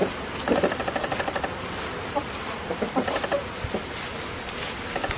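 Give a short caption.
Domestic chickens clucking quietly.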